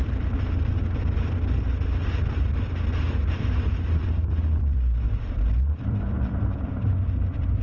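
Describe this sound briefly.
A car engine pulls hard on a race track under a steady rush of wind.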